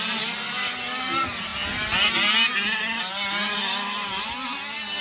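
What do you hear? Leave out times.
Small gas two-stroke engines of several 1/5-scale off-road RC cars racing, overlapping engine notes revving up and down as the cars accelerate and brake around the track.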